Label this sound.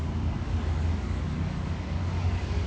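background rumble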